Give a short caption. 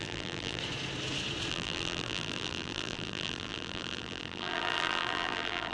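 Norfolk Southern freight train's locomotive air horn sounding for the grade crossing.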